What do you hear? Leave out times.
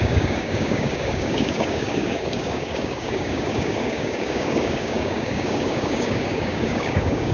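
Surf and small waves washing onto a sand beach, a steady rushing sound.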